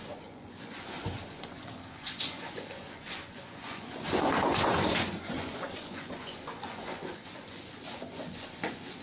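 Hands scrubbing a soaped, wet boxer dog in a shower: quiet wet rubbing and dripping, with a louder noisy burst lasting about a second just before halfway.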